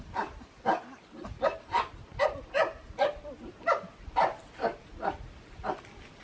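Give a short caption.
Chimpanzees vocalizing.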